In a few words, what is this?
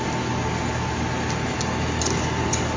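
hum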